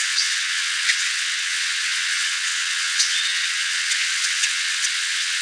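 Dark-eyed juncos foraging on seed-strewn gravel: a scattering of faint, short ticks and soft chips, with one brief call note about three seconds in and a cluster of ticks near the end, over a steady hiss.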